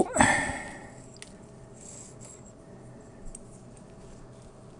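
Small plastic cable block being handled with the lamp's wires in it: a sharp click, a short squeak falling in pitch and a brief scrape, then light ticks and another click near the end. The wires graunch in the roughly made block, which gouges their insulation.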